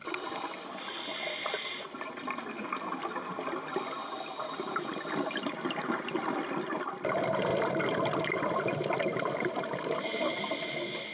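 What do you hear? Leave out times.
Scuba diver's regulator exhaust bubbles heard underwater.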